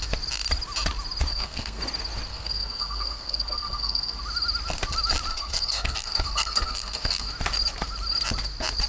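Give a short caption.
Night-time ambience: insects trill steadily at a high pitch while short hooting calls, typical of an owl, repeat again and again. Scattered soft clicks run through it.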